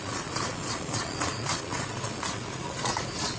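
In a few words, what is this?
scraping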